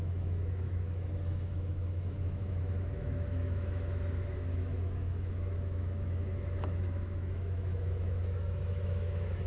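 Steady low hum of a car idling, heard from inside the cabin, with a single sharp click about six and a half seconds in.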